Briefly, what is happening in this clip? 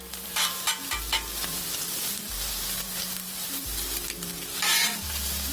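Sausage slices and green peppers sizzling on a hot steel flat-top griddle, while two metal spatulas scrape and clack against the steel top in irregular strokes as the food is stirred and turned.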